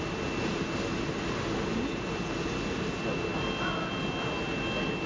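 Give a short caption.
Steady rumbling machinery noise from the conveyor and kiln that carry racks of fine bone china tumblers.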